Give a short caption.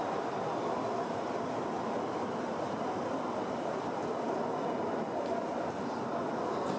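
Perce-Neige underground funicular car descending at its full speed of 12 m/s through its tunnel, heard from inside the driver's cab: a loud, steady rolling rumble of the car on its rails.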